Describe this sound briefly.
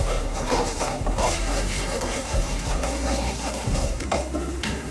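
Metal spatula stirring and scraping a spice paste of onion, garlic and ground spices as it fries in a metal karahi, with repeated scrapes and knocks against the pan and a sizzle underneath.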